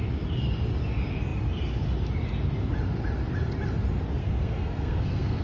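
Outdoor birdsong: birds calling in short phrases, with four quick short notes a little past two and a half seconds in, over a steady low rumble.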